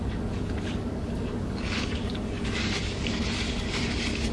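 Steady low hum of a running car heard from inside the cabin, with a soft hiss that swells about two seconds in.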